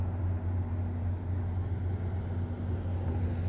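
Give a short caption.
A pickup truck driving past close by.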